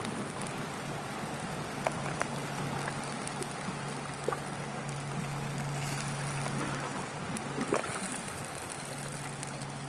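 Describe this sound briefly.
Steady outdoor hiss.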